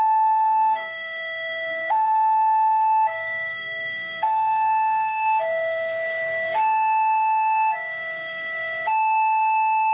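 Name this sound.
crossing alarm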